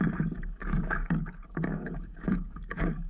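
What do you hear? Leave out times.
Water lapping and splashing against a stand-up paddleboard, heard close up from a camera on the board, as a continuous run of irregular small slaps and splashes.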